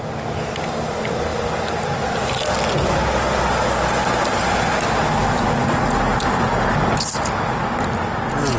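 A road vehicle passing by on the street, its noise swelling and then easing off, with a sharp click about seven seconds in.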